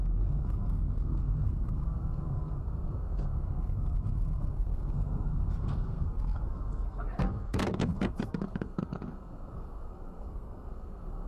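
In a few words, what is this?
car crash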